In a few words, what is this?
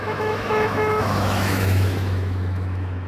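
car horn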